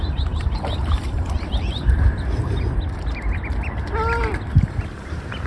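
Waterbirds calling: scattered short, high peeps, then one arched call with a rising-and-falling pitch about four seconds in.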